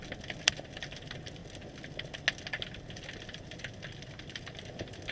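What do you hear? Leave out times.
Underwater ambient sound: a steady hiss scattered with irregular sharp clicks and crackles.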